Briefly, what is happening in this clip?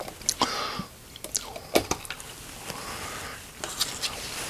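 Close-miked chewing and biting of food, with frequent short wet mouth clicks.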